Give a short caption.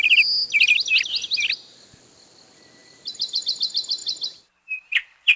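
Caged pet finches and parakeets chirping in short bouts of quick, high, repeated notes with silent gaps between, starting and stopping abruptly.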